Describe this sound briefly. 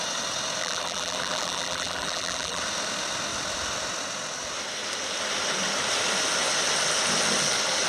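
Small electric motors and plastic gears of a motorised Lego Technic tractor model whirring steadily, in several takes broken by brief fades to silence.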